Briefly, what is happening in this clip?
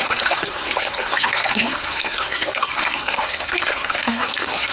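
Brook water trickling and gurgling beneath a sheet of ice, with a dense patter of small clicks and pops as bubbles form under the ice.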